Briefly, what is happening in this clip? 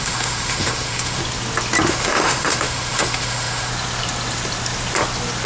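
Water in a small fish tank: light trickling and a few small splashes, with scattered soft clicks over a steady low hum.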